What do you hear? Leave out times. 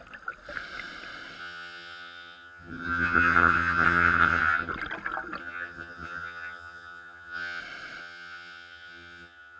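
A scuba diver breathing through a regulator underwater.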